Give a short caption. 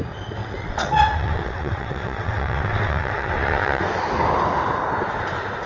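Train of tank wagons rolling slowly past, wheels and wagons rumbling steadily.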